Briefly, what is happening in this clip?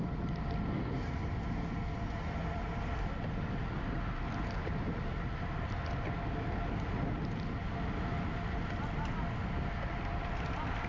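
Wind rushing steadily over the microphone of a camera mounted on a road bike moving at racing speed.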